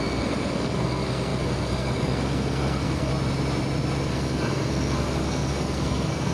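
A boat's engine running steadily with a low hum, over a constant rush of wind and water noise.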